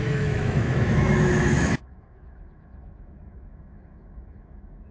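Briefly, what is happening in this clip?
Twin rear-engined regional jet passing low overhead with its landing gear down on final approach: jet engine noise growing louder with a whine falling in pitch.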